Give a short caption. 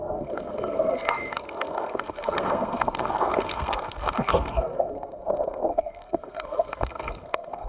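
Underwater water noise picked up by a camera held below the surface: continuous muffled gurgling and swishing of water.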